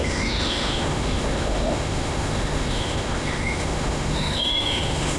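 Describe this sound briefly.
Small birds chirping and twittering on and off over a steady outdoor background hiss.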